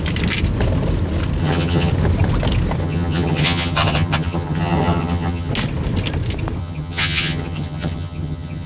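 Steady low rumble inside a car, with a few sharp clicks of a plastic Play-Doh tub being turned in small hands.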